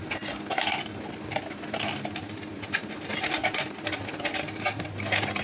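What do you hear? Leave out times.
Motorcycle inner tube and tyre being worked by hand onto a spoked wheel rim.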